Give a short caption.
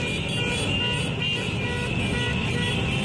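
A mass of motorcycles passing in a caravan, many engines running together.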